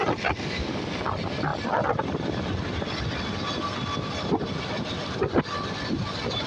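Wind buffeting the microphone over the steady rush of road traffic, recorded from a moving vehicle, with a couple of sharper gusts a little past the middle.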